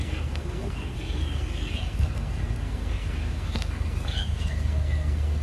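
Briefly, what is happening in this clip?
Birds chirping and calling in short, scattered notes throughout, over a steady low rumble.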